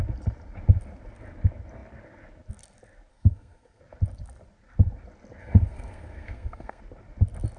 recording for ongoing Debris Ecology project: contact microphone on the found object - a bottle in water